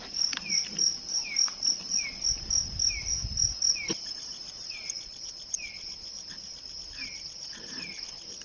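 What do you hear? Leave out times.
Night insects, crickets among them, chirping.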